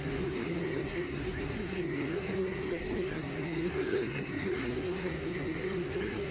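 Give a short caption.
Cessna 152's four-cylinder Lycoming O-235 engine and propeller running steadily in level flight, picked up outside the cabin with air rushing past the microphone.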